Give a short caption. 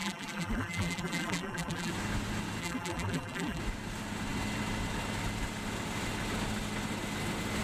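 Case combine harvester with a draper head running as it cuts soybeans.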